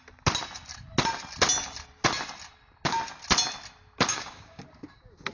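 Lever-action rifle firing rapid shots in cowboy action shooting, roughly one every two-thirds of a second, with steel targets ringing after the hits.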